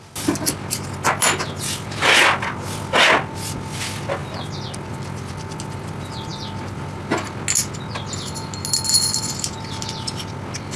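Small steel hardware being handled: a bolt, hex nuts and flat washers clicking and clinking against each other and the steel tube as a nut and washer are fitted onto the bolt. Scattered sharp clicks, with two louder scrapes about two and a half seconds in.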